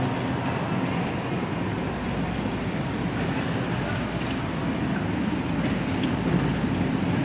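Steady supermarket background noise, a low even rumble, with one brief click about two and a half seconds in.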